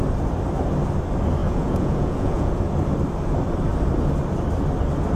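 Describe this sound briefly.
Interior running noise of a Rotem Silverliner V electric commuter railcar at speed: a steady, heavy rumble of wheels on rail.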